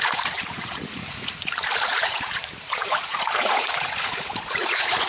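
Kayak paddle strokes: water splashing and dripping as the blade dips in and lifts out, coming in uneven crackly bursts.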